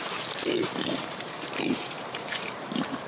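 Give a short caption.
Kunekune pigs grunting and squealing, excited over food.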